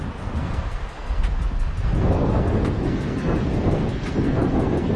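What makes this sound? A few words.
wind and waves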